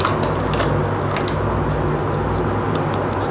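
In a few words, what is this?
plastic toy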